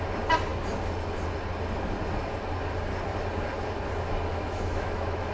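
Interior of a passenger train carriage while the train runs: a steady low drone with even track noise. A brief high squeak sounds about half a second in.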